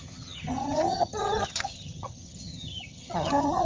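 Brown hens clucking while feeding: two drawn-out, wavering calls, one about a second in and another near the end, with a few short clicks between them.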